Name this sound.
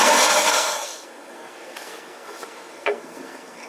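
lathe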